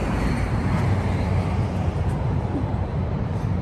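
Steady low rumble of road traffic on a city bridge, heard from the walkway.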